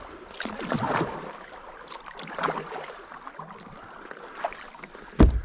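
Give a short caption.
Kayak paddle strokes: the double-bladed paddle dipping and pulling through calm water in repeated swishing, splashing strokes, with several sharp knocks against the kayak in between.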